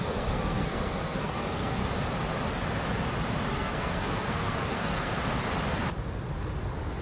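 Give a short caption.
Rushing water of a river rapid, a whitewater cascade over rocks, heard as a steady hiss over wind buffeting the microphone.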